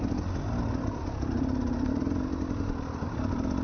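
Enduro dirt bike engine running at a fairly steady pitch, with only small changes in throttle.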